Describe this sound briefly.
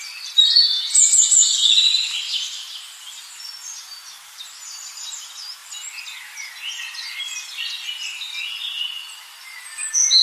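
Birds chirping and calling in several bursts of high notes, with a faint outdoor hiss between them.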